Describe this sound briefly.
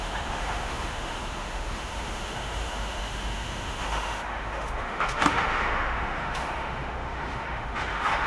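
Street traffic: vehicles passing by, their noise swelling and fading several times, with a couple of sharp knocks.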